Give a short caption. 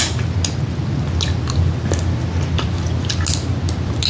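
Close-miked eating of snow crab and Dungeness crab: wet chewing and mouth smacking, with scattered sharp clicks and crackles throughout. A steady low hum sits underneath.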